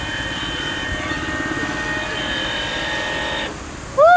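Two small submersible motors driving a large RC raft whine steadily under remote control, then cut off abruptly about three-quarters of the way through as it reaches the bank. Just before the end comes a short, loud call that rises and falls in pitch.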